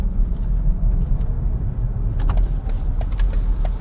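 Steady low rumble of road and tyre noise inside the cabin of a BMW X7 xDrive40d driving at low speed on 24-inch wheels with low-profile tyres. The thin sidewalls let more road noise into the cabin. A couple of faint clicks come about two and a half seconds in.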